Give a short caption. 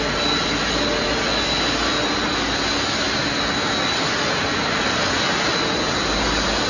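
Plastic film recycling line running: a loud, steady industrial machinery noise.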